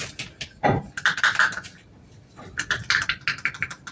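Runs of quick small clicks and taps in two short clusters, one a little past a second in and one near the end, with a soft knock just before the first.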